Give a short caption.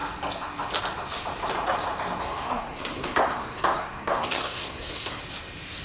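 Table tennis rallies: the ball clicking back and forth off the bats and the Stiga table in quick runs of strokes, with short pauses between points.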